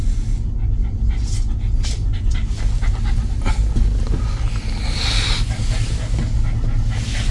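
A cocker spaniel panting in short breathy bursts, over the steady low drone of a ferry's engines.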